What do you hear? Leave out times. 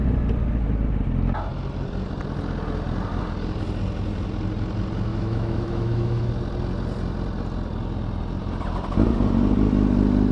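Inline-four sports motorcycle engines, in several shots joined by cuts.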